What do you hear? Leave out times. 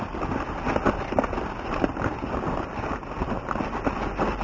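Dense crackling and clattering from charcoal and broken rock being handled in a metal pan and from the opened charcoal bag.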